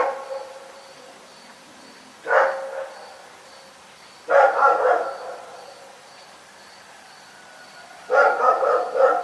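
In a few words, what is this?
dog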